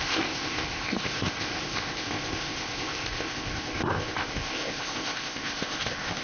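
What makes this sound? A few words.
digging tool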